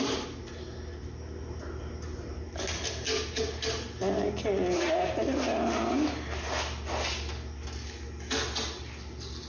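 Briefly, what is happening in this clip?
Duct tape being pulled off the roll and wrapped around a push mower's handle, in many short ripping pulls with handling noise in between.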